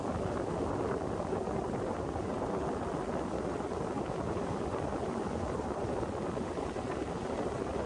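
Sea Ray 21 motorboat under way at speed: a steady rush of engine, hull and water noise mixed with wind buffeting the microphone.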